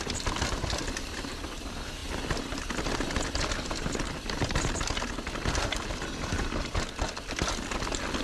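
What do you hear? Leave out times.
Mountain bike descending a rough dirt trail: tyres running over dirt and rocks with frequent knocks and rattles from the bike over bumps.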